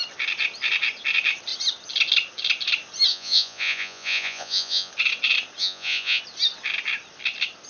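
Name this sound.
bird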